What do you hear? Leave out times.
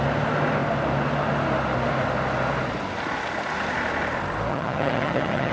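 Diesel engines of a backhoe loader and a wheel loader running under load while working gravel.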